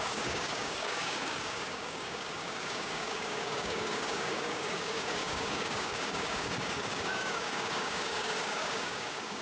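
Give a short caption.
Sea waves washing onto a beach.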